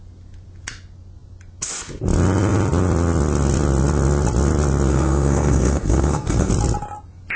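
Homemade jam jar pulse jet lighting with a short burst about one and a half seconds in, then running loudly with a steady, low-pitched drone for about five seconds before cutting out.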